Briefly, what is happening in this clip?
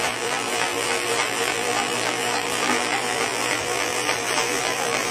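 Soft-broom sewing machine running: a steady mechanical whir with a hiss and a faint constant hum.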